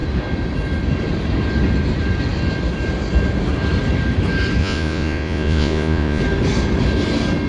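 Freight train of tank cars rolling past at a level crossing: a steady rumble of steel wheels on rail, with a thin steady high tone over it and a few light clicks in the second half.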